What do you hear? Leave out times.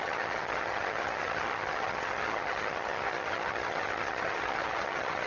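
Audience applauding.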